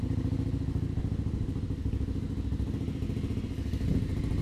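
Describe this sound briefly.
1984 Honda XR350R dirt bike's single-cylinder four-stroke engine running steadily.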